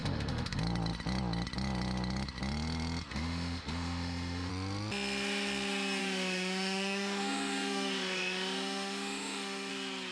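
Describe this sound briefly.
Stihl petrol brush cutter running while clearing brambles. Its engine pitch wavers and dips as it is revved.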